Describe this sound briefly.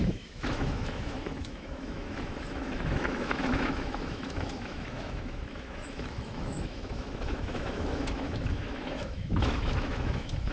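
Mountain bike riding down a dirt flow trail: a steady rumble of tyres on dirt and wind, with knocks and rattles from the bike.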